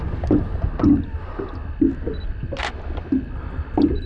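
Wet squelching, dripping and small knocks as a large barramundi is handled in a boat, with a short hiss about three seconds in.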